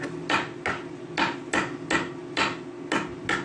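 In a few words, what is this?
knocking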